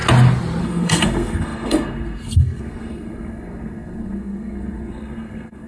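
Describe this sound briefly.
Handling noise as a gold bar is moved from the balance to a Thermo XRF precious-metals analyser.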